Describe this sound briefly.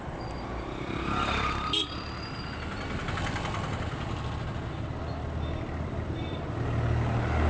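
Motorcycle riding along a busy highway: steady road and wind noise.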